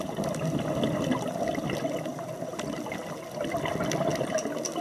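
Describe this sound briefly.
Scuba regulator breathing underwater.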